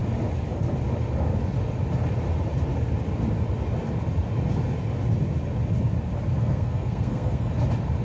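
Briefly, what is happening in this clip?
Passenger train running steadily, heard from inside the coach at an open barred window: a continuous loud rumble of the wheels on the track.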